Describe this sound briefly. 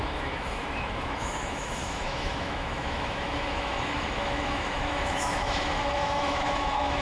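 Freightliner Class 66 diesel locomotive, a two-stroke EMD V12, approaching and running through a station with a long freight of box wagons.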